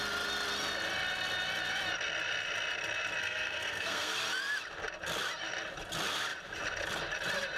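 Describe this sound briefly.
Monster truck engine running hard at a steady pitch, heard close-up from the chassis.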